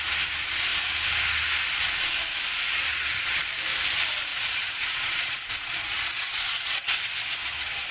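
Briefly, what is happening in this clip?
Dosa batter sizzling on a hot tawa as it is poured and spread in a spiral with a ladle.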